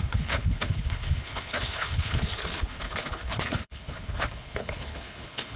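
Irregular knocks, clacks and taps of bamboo and wooden poles being handled and fitted into a railing frame, with a few dull thumps; the sound cuts off abruptly about four seconds in and picks up again.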